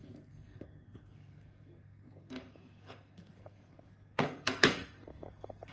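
Kitchen handling sounds: a single click, then a few loud, sharp clacks and knocks about four seconds in, followed by softer ticks and rustling, over a faint steady hum.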